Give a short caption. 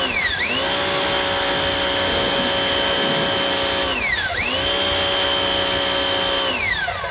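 Force 1800 electric pressure washer's motor and pump running with a steady high whine over the hiss of the fan-nozzle spray.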